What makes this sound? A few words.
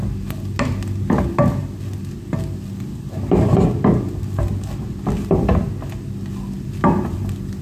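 spatula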